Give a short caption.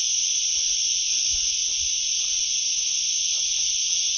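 A dense, steady chorus of insects chirping.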